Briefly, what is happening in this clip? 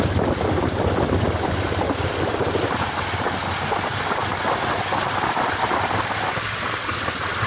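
Riding noise from a moving Honda motorcycle picked up by a camera mounted on the bike: a steady rush of wind over the microphone with the engine's low note underneath.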